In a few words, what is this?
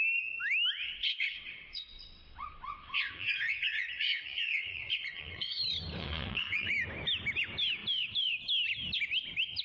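magpie-robin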